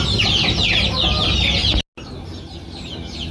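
Young chicks peeping: a continuous stream of short, high, downward-sliding cheeps from many birds. The sound drops out completely for a moment about one and a half seconds in, then goes on more quietly.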